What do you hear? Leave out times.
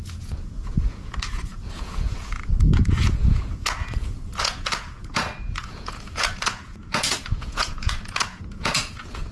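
Cheap spring-powered airsoft pistol styled like a MAC-10, cocked at the front and fired one shot at a time.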